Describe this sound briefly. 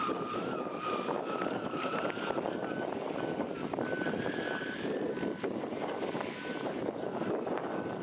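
Heavy diesel dump truck running as its hydraulic hoist tips the loaded bed and soil slides out.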